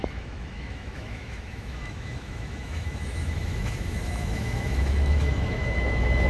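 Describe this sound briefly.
Class 377 Electrostar electric multiple unit pulling away and passing close by, growing louder as it nears, with a steady high-pitched squeal and, later on, a whine rising in pitch as it picks up speed.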